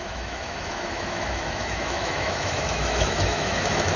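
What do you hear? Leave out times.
Large-scale model train running on track: a Bachmann Davenport locomotive's electric drive and the wheels of two Jackson Sharp passenger coaches rolling, with occasional light clicks, growing steadily louder as it comes nearer. The coaches squeak as they roll, because their copper power-pickup contacts rub against the wheels and drag on the train.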